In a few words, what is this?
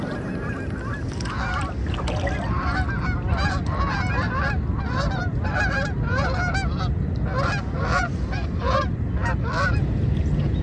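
goose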